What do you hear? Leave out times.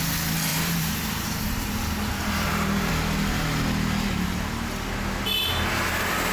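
Strong wind blowing over a steady low motor hum.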